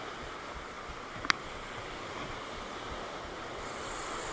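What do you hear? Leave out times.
Small surf breaking and washing up the beach, a steady hiss of waves.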